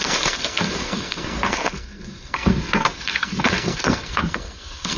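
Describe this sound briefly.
Metal-tube frame of a folding patio chair being wrenched apart by hand.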